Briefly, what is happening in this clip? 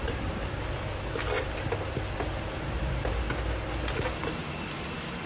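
Hand sanding.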